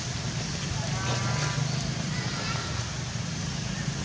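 Steady low hum of a running engine, with a brief pitched call, voice-like, about a second in.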